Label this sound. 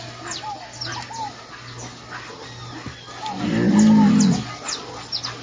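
rooster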